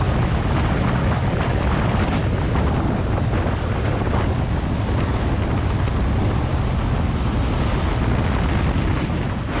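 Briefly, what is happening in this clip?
Heavy wind buffeting the microphone of a camera on a moving motorcycle, a steady rushing roar with the bike's engine and road noise underneath.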